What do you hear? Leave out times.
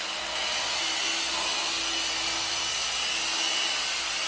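Rupes dual-action orbital polisher running steadily with a red foam pad on car paint, compounding the clear coat. It makes an even whir with a steady high whine.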